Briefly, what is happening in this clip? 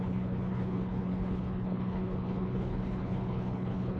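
Ikarus C42 light aircraft's engine and propeller droning steadily at climb power, heard from inside the cockpit.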